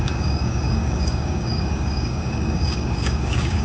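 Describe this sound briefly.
Crickets chirping, a steady high trill with a faster pulsing chirp above it, over a steady low rumble. A few faint clicks break in.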